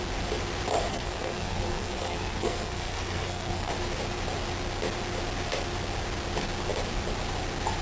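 Boxer dog chewing a raw fish: irregular clicks and crunches of teeth on flesh and bone, roughly one a second, over a low steady hum.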